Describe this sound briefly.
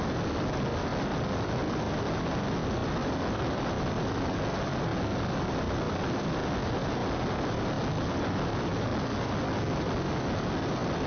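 Loud, dense rush of wind and pusher-propeller noise picked up by the Mobius camera on board a Skyhunter RC plane in flight.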